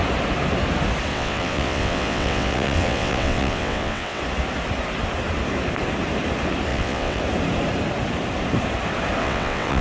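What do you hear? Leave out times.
Gentle surf on a sandy beach: small waves breaking and washing up the shore in a steady wash, with wind buffeting the microphone.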